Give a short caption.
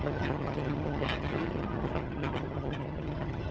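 Restored 19th-century narrow-gauge railroad cars rolling past, a steady rumble with the wheels clicking and clanking over the rail joints.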